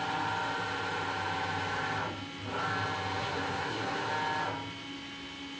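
Bridgeport Torq-Cut CNC mill's DC servo drive whining as the table traverses one way for nearly three seconds, slows and reverses about two and a half seconds in, then runs back for about two seconds, over a steady machine hum. The owner finds the X drive a bit noisy and says it might just be normal or could be the screws getting worn.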